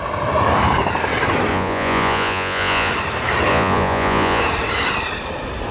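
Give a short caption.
JR Hokkaido electric local train, a 731 series unit coupled to a 721 series, passing at speed. It swells quickly as it arrives.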